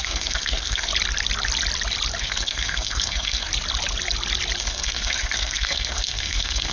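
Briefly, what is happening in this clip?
Small mountain-stream waterfall pouring and splashing steadily into a foaming pool, a constant rushing hiss of water.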